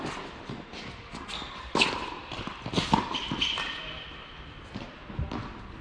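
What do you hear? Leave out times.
Tennis rally on an indoor hard court: sharp pops of racquet strikes and ball bounces, about ten in all, each ringing briefly in the echoing hall.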